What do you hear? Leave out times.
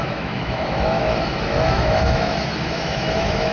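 Steady low rumble of distant road traffic.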